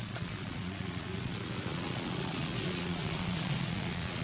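Steady background noise with a low rumble underneath; no single sound stands out.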